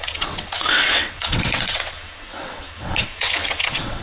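Computer keyboard keys typing in a few short runs of clicks, as a search term is entered.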